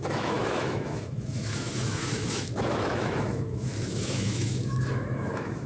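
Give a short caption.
Dry crumbled charcoal powder pouring and sifting from hands into a basin, with hands pressing and crunching into the heap.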